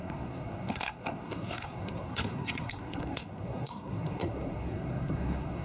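Sharp plastic clicks and knocks from a Li-ion battery charger's case being handled and pulled apart by hand. About eight clicks come between one and four and a half seconds in, over a steady low hum.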